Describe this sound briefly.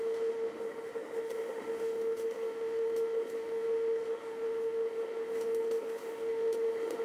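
Uijeongbu Light Rail train, a rubber-tyred VAL automated car, running at steady speed along the elevated guideway, heard from inside the car: a steady high-pitched whine over a running rumble, with scattered faint clicks.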